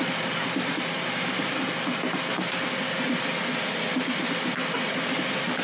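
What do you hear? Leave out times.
Catfish pieces being shaken with fish-fry breading in a lidded plastic breader bowl: a steady rustling rattle with many small knocks.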